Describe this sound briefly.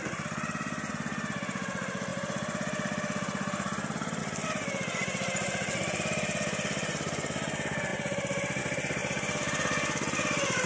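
A few sharp knocks.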